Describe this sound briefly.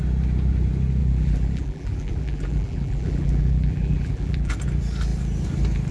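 Steady low rumble of a motor vehicle running, with a few faint clicks.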